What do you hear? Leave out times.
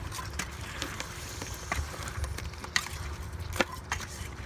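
A metal spoon scraping and clinking against a stainless steel pan as crabs in curry sauce are stirred, giving many irregular sharp knocks. The sauce sizzles underneath.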